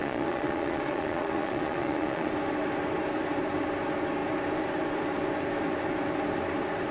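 Milling machine running steadily, a constant mechanical hum made of several steady tones.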